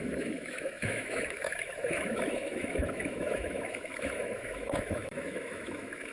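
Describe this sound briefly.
Muffled water sloshing and gurgling around a GoPro's sealed dive housing held underwater, with irregular knocks.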